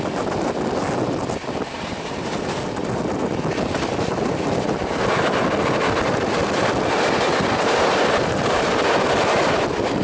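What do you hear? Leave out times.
Express passenger train running at high speed, heard from an open coach door: a steady rush of wind with the rumble of wheels on rail.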